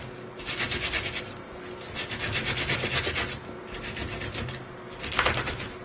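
Okra pods being rolled back and forth under the palms with coarse salt (itazuri): a gritty rubbing that comes in repeated passes of about a second each.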